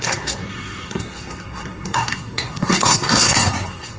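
Metal tools and pump parts clinking and knocking against each other during hands-on work on a water pump motor: a few separate sharp clinks, then a quicker cluster near the end.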